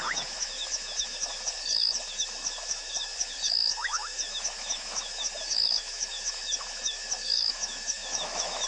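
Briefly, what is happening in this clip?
Night chorus of insects: a steady high, fast-pulsing trill.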